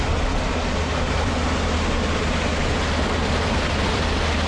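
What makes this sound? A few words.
wind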